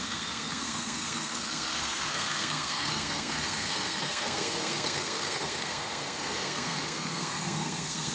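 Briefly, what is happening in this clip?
Motorized toy train running on plastic track: a steady whir of its small electric motor and the rattle of its wheels, swelling and fading slightly as it goes round the loop.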